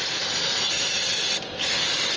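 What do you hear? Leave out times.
Aerosol can of CRC Lectra Clean 3000 electrical cleaner spraying in long hissing bursts. After a faint start.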